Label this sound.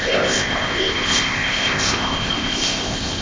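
locomotive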